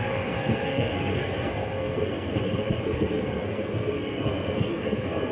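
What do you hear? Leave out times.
Electric multiple unit rolling slowly past, close by.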